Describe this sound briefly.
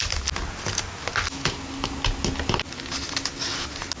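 Fingers and fingernails pressing and smoothing paper stickers onto a journal page.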